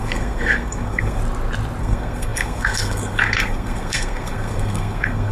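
Wooden chopsticks tossing a yee sang salad of shredded vegetables and raw fish in a bowl: soft rustling and squishing of the strands with scattered light clicks of the chopsticks, over a faint steady low hum.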